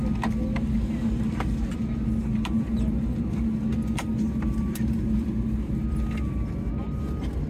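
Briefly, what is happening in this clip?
Steady low drone of an Airbus A320 cabin parked at the gate, the air-conditioning running, with scattered sharp clicks and knocks.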